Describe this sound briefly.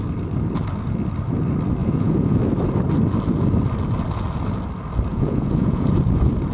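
Wind rumbling over the microphone of a handlebar-mounted GoPro Hero 2 while cycling through city streets, in slow irregular swells, over a steady hum of road and traffic noise.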